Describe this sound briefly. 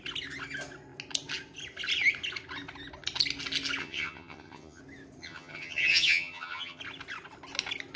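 A flock of budgerigars chattering and squawking: a dense run of rapid chirps and harsh calls.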